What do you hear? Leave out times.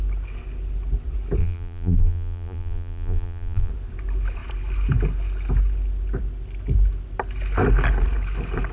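Knocks and bumps on a plastic fishing kayak as the angler handles rod, gear and a just-hooked fish, over a low wind rumble on the microphone.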